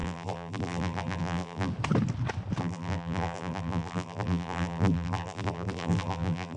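Hoofbeats of two horses trotting on a trail: a quick, steady clip-clop with low thuds, one horse close behind the other.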